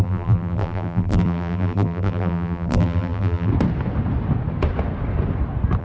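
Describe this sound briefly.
Fireworks going off.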